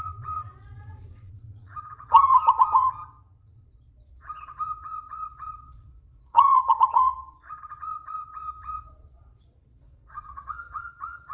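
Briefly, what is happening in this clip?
Silver zebra dove (perkutut) calling over and over: bubbly, trilling coo phrases follow one another with short gaps. A few phrases are loud and open with a sharp note, and the others are softer.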